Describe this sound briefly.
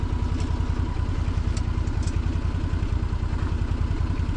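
Side-by-side UTV engine idling steadily, a low even rumble with a faint steady whine over it.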